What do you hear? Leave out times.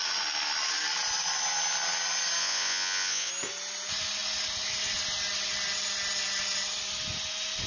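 Angle grinder running under load, its cutting disc biting into a steel bar with a steady whine and a hiss.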